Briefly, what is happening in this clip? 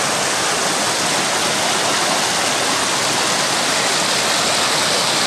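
Shallow stream running over rocks and pebbles.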